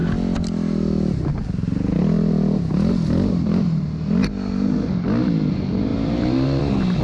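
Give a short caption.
Four-stroke single-cylinder dirt bike engine being ridden hard along a rough trail.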